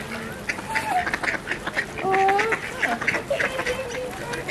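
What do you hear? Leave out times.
A flock of mallards quacking on the water, many overlapping quacks.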